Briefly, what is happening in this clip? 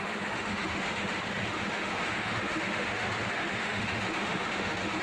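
Crusher plant machinery and conveyor belts running with a steady drone, mixed with an even hiss as the high-pressure fog nozzles spray mist.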